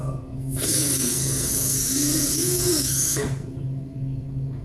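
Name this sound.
breathing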